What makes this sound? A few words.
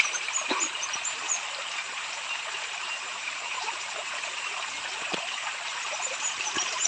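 stream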